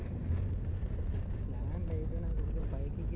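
Airliner cabin noise on the runway after landing: a loud, steady low rumble of the jet engines and the wheels rolling along the runway, heard through the cabin, with faint voices of other passengers.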